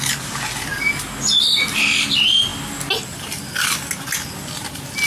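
Dogs eating crispy fried pork skin, with a few sharp crunches about three and four seconds in. Short high chirping squeaks come and go around them.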